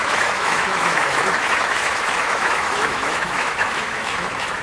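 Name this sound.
applause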